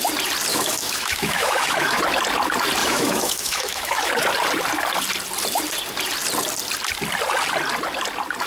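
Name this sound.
water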